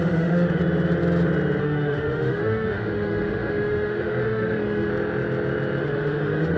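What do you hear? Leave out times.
Quanum Venture quadcopter's electric motors and propellers whining steadily, heard from on board the craft, the pitch shifting a few times with motor speed.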